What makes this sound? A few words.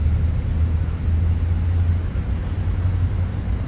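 traffic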